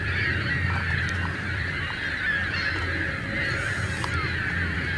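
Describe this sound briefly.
A large flock of trumpeter swans honking in a dense, continuous chorus of overlapping calls, with a low steady hum underneath.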